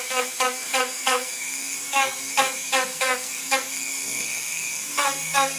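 Handheld rotary tool running, its small burr touched into the wood again and again, about three times a second, in runs. Each touch brings a short whine that drops in pitch as the bit cuts a small groove for surface texture. About two-thirds of the way through there is a pause of about one and a half seconds in which the tool just runs steadily.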